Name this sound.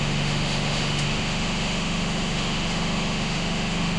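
machine hum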